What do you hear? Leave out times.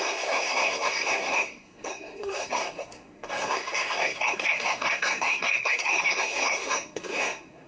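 Spoon scraping and rubbing round inside a fine wire-mesh strainer in quick repeated strokes, pressing leche flan egg mixture through the sieve, with a few short pauses.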